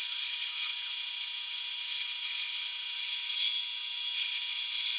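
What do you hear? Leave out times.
Central Machinery 10x18 mini wood lathe (Harbor Freight item 65345) running with a steady whine as it spins a small spindle.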